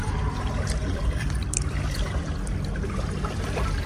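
Steady wash of water in the background, with a few faint clicks of a metal fork against a plate.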